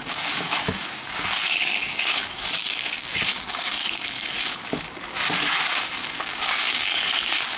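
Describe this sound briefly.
Hands squeezing and crushing a crumbly white slime mass, giving dense crunching and crackling in repeated squeezes.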